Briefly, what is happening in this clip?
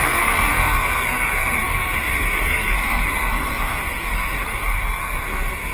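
Wind buffeting the microphone of a camera on a moving bicycle, a steady fluttering rush, with the noise of street traffic swelling now and then as cars pass.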